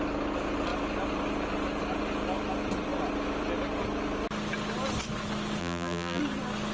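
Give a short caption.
Fire truck's engine running steadily with a constant hum, with voices in the background.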